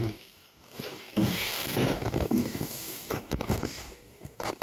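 Large cardboard box being handled and turned over on a hard floor: rustling and scraping of the cardboard, with a few sharp knocks near the end.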